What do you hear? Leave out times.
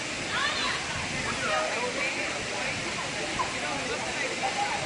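Steady rush of a waterfall and shallow rocky river, heard under the chatter of many people talking around it.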